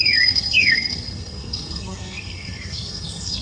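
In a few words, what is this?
thrush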